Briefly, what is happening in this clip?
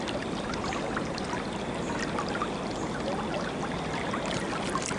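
Sea water splashing and lapping around a kayak as the paddle blades dip in, a steady wash with many small splashes and drips.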